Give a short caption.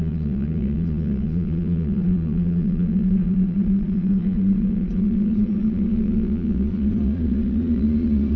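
Cabin sound of a Bombardier CRJ-200 regional jet: its rear-mounted General Electric CF34 turbofans running at low taxi power with a steady hum over a low rumble.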